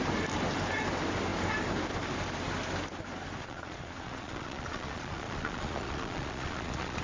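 Concrete mixer truck's engine running with its drum turning as it discharges concrete down the chute: a steady, loud mechanical rumble and wash that drops noticeably a little over two and a half seconds in.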